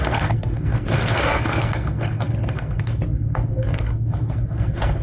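A paper packet crinkling and rustling in the hand as a spoon scoops from it, with a few sharp clicks in the second half.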